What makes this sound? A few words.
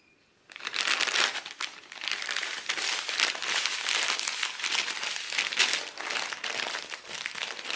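plastic wrapper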